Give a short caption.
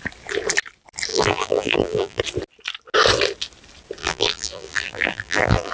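Eating sounds of grilled lamb skewer meat: biting it off the skewer and chewing, irregular wet mouth sounds with frequent sharp crisp clicks and a few brief pauses.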